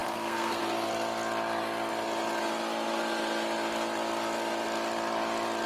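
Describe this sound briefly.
Cordless electric leaf blower running steadily, a constant whine over rushing air.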